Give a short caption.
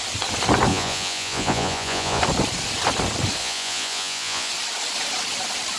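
Storm wind blowing through coconut palm fronds and trees with a steady rushing hiss, while gusts buffet the microphone in heavy low thumps.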